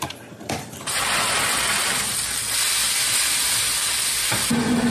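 A knife knocks twice against a plastic cutting board while dicing a bell pepper. About a second in, pieces of steak start sizzling steadily in a frying pan. Near the end a low steady hum joins the sizzle.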